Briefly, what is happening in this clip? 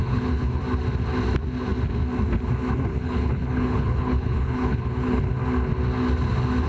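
A small boat's engine running under way, with a constant rush of wind and water.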